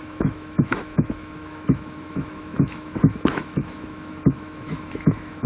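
Irregular soft clicks of a computer mouse, about one to three a second, picked up by the recording microphone over a steady low electrical hum.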